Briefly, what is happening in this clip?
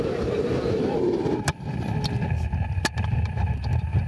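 Tour motorboat's engine running at speed: a steady low rumble with a hum.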